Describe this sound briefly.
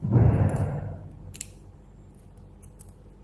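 Steel tweezers clicking and tapping against small metal gearbox parts of a cordless drill as gears and pins are handled, in scattered sharp ticks.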